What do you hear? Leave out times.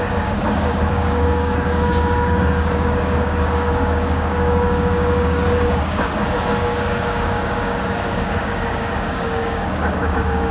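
BMC Procity city bus cruising at high speed in sixth gear, heard from inside the passenger cabin: a steady gear whine from the differential and ZF Ecomat automatic gearbox over engine and road rumble.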